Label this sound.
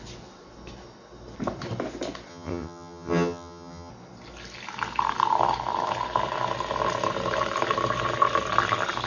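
pouring liquid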